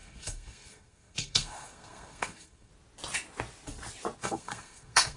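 Cardstock being handled on a work mat: scattered light rustles and taps as pieces of card are picked up, turned and set down, with one sharper tap a little after five seconds in.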